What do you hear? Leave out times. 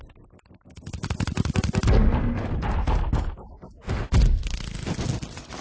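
Sound-design effects of a Dolby Atmos logo trailer: a fast flurry of sharp clicks and ticks building up.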